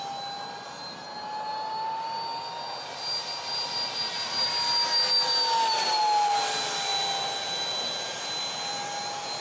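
Twin electric ducted fans of a radio-controlled Freewing Su-35 model jet whining in flight. The whine rises slightly in pitch, then falls about five to six seconds in as the jet passes close, and drops sharply in pitch and grows louder near the end.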